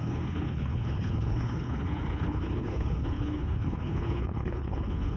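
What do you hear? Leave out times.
Royal Enfield Interceptor 650 parallel-twin engine pulling the bike along at road speed, heard from the rider's seat with rushing wind.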